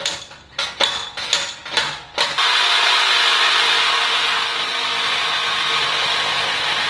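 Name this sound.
hammer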